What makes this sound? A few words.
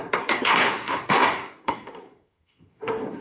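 pinball flippers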